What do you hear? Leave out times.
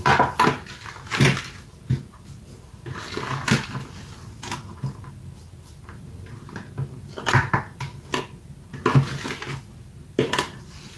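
A plastic dough scraper scraping and knocking inside a large clear plastic mixing bowl as dough is worked out onto the worktop: irregular knocks and short scrapes.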